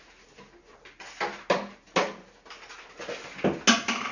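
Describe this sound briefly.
Irregular handling noises.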